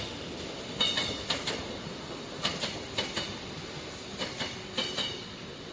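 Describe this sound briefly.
A Seoul Line 1 rheostat-control electric train runs past, its wheels clacking over rail joints in uneven groups of strikes.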